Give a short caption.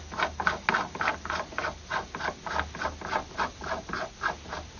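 Threaded steel shaft being screwed by hand into the freshly cut 25 mm × 2 mm pitch thread of a cast-iron backplate.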